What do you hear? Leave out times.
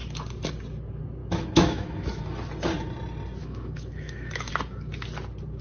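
Paper butter-stick wrappers crinkling and rustling as sticks of butter are unwrapped by hand, in irregular bursts with a few louder knocks now and then.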